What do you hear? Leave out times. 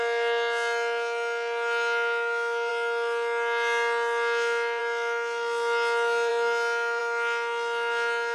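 ACA Cyclone 125 mechanical tornado siren sounding a loud, steady tone during a test, held at one constant pitch at full speed.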